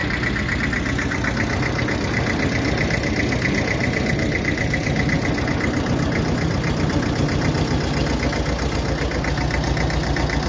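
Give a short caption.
The engine of a Dl8 narrow-gauge field-railway diesel locomotive, running steadily with an even pulsing beat while the locomotive is under way.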